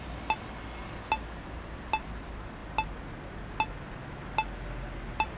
Aalst, België - Red light
A red light regulates the traffic for blind people.